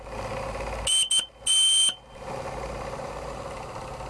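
Model steam boat's boiler whistle blown in three short toots, two quick ones and then a slightly longer one, over the steady running of a Martin Balis twin-cylinder model steam engine.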